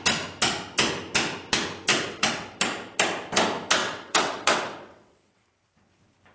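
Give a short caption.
Hammer striking a steel drift held against a car door hinge pin.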